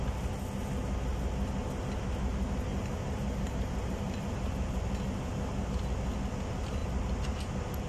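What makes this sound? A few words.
hand tools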